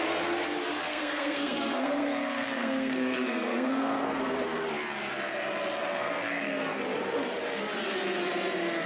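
1000cc four-stroke superbike racing motorcycles at speed on a street circuit, engine notes rising and falling in pitch as they come through, loud throughout.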